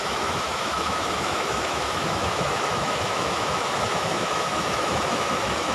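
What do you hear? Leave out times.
Steady rush of river water running over a rocky bed, with a thin high-pitched tone held alongside it.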